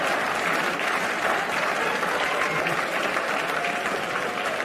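Audience applauding steadily after a stand-up punchline, easing off slightly near the end.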